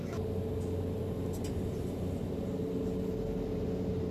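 Steady low hum of refrigerated supermarket display cases.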